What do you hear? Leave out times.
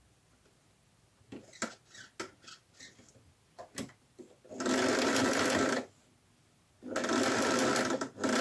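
Domestic electric sewing machine stitching a patchwork seam in five short runs, stopping and starting between them.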